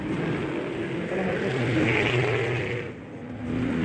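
A motor vehicle's engine passing by, swelling to a peak about two seconds in and fading away, with a second, smaller engine swell near the end.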